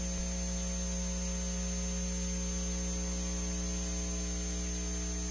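Steady electrical mains hum with a faint hiss and a thin high steady whine on the broadcast audio line, with nothing else heard.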